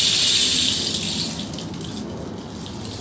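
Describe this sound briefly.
Dried-cactus rain stick turned over, the spines inside trickling down in a steady rushing hiss that sounds like falling rain.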